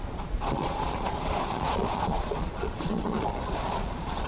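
Plastic wrapping crinkling and rustling as an intercooler is handled and lifted out of its cardboard box, starting about half a second in, with a few light knocks.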